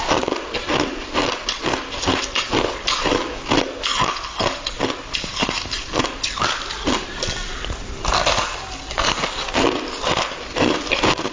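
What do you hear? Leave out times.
Crushed white ice being bitten and chewed close to the microphone: a dense, continuous run of sharp, loud crunches.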